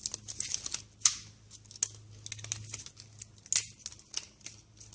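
Pliers clicking and the plastic plug ends of a Christmas light strand crackling as the brass contacts are pulled out, with the wire tangle rustling. Sharper clicks about a second in and near four seconds.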